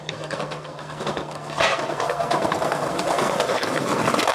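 Skateboard wheels rolling over paving slabs, getting louder as the board comes closer, with a run of clicks as the wheels cross the slab joints. It cuts off abruptly near the end.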